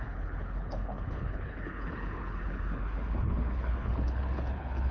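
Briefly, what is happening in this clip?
Wind buffeting the camera microphone: a steady low rumble over an even hiss, with a few faint clicks.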